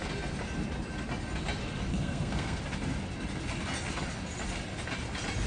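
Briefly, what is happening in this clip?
CSX freight train's cars rolling steadily past through a grade crossing, with a continuous low rumble and wheels clacking over the rail joints.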